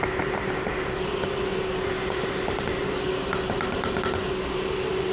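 Light clicks and taps from a hand handling the wireless microphone clipped to the pistol, a few faint ones early and a quick cluster about three and a half seconds in, over a steady machine hum.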